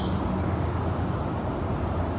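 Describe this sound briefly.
Outdoor ambience.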